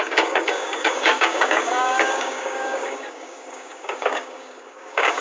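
Knocks and scraping as a JCB 3DX backhoe's steel bucket digs into soil, followed by a drawn-out, slightly rising tone about one and a half seconds in and two more knocks near the end.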